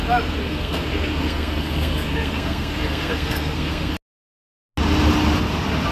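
Steady low engine hum with faint voices in the background; the sound drops out completely for under a second about three and a half seconds in, then the same hum resumes.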